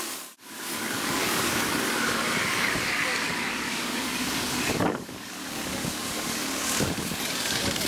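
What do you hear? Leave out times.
Go-kart engines running as karts drive around the track, mixed with people's voices.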